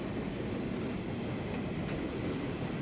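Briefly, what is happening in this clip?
A long freight train of hopper wagons rolling past at speed, its steel wheels running steadily over the rails.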